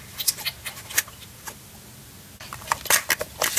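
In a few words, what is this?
toy figurine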